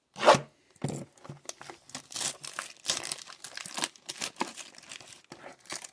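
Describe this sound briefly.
Cardboard trading-card blaster box being torn open by hand, with the foil-wrapped packs inside crinkling as they are handled.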